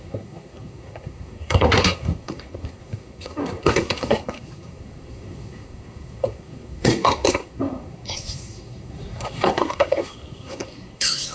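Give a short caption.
Die-cut cardboard board-game pieces being pressed and snapped out of a punchboard by hand. Many irregular sharp snaps and thunks, a couple of dozen, with short quiet gaps between them.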